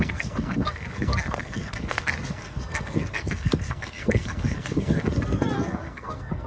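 A flock of mallard ducks quacking and chattering in short repeated calls close by, over a steady low rumble.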